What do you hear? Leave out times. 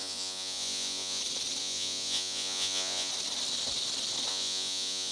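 Western diamondback rattlesnakes rattling: a steady, high, dry buzz, the warning of snakes irritated at being disturbed. A few faint knocks sound now and then beneath it.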